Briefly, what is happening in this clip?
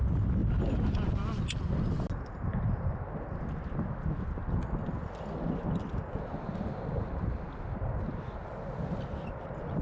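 Wind buffeting the camera's microphone in a steady low rumble with gusts.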